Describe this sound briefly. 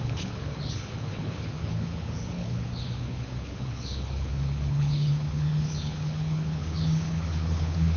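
Outdoor ambience.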